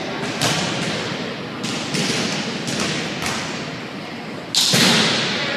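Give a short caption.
Volleyball being struck during a rally: several sharp thuds that ring on in a reverberant gym.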